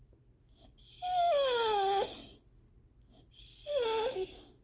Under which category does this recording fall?
Sound effects > Animals